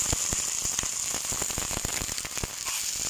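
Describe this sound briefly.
Garlic and onions sizzling in hot oil in a pan, a steady hiss with fine crackles.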